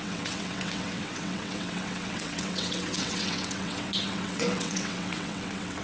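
Mysore bonda dumplings deep-frying in hot oil in a wok: a steady sizzle with scattered pops and crackles while a wire-mesh skimmer stirs them. A steady low hum runs underneath.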